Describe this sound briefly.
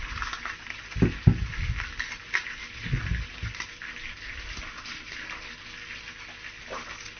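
Fish frying in a mix of palm and vegetable oil, a steady sizzle, under scattered soft thumps and rustles as hands tear apart red peppers and pull out the seeds on a stainless steel sink drainer.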